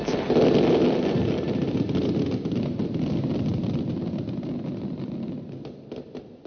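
Fireworks bursting, followed by dense crackling that slowly fades over several seconds, with another short sharp crack near the end.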